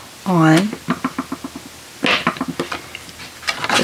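Scissors and card stock handled on a tabletop: light ticks and taps, with one sharp click about halfway through, after a brief hummed 'mm' from the crafter.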